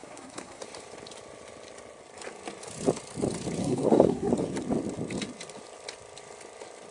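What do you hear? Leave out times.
Fishing reel being cranked in three stretches.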